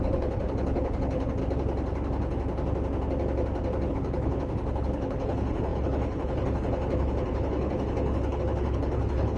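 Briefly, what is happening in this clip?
The Uniflow Cobber's biomass-fired compressed-gas engine, fed by a flash steam boiler, running steadily under load.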